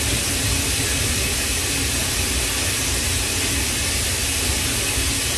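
Steady faint hiss of room tone, with no distinct sounds standing out.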